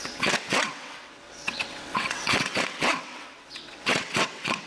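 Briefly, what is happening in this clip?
Socket wrench working the camshaft bearing-cap bolts loose on a Mitsubishi 4B10 cylinder head.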